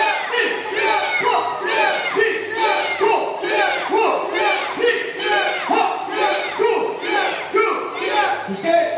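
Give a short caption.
A karate group of adults and children shouting in unison with each punch from horse stance.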